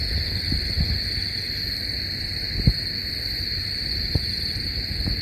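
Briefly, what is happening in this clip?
Crickets chirping in a steady high-pitched drone, with a few scattered soft knocks.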